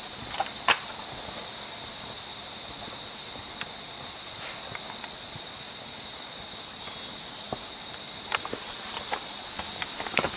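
Night chorus of crickets and other insects in tropical forest: a steady high buzzing trill with a short high chirp repeating about every three-quarters of a second. Scattered faint clicks run underneath.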